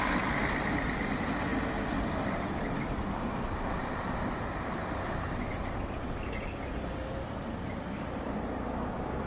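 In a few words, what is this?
tram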